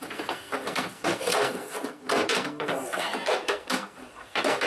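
Electrical cable being pulled and handled by hand, with irregular rustling, knocks and clicks as it drags against the shelf and nearby objects.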